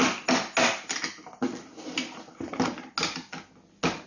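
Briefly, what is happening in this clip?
Hand-held hex driver unscrewing the bolts of an electric unicycle's metal pedal.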